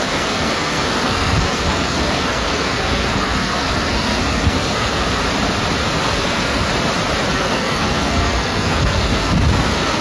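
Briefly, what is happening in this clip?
Miners Falls, a waterfall plunging down a sandstone cliff into a rocky pool, rushing with a steady, even sound of falling water.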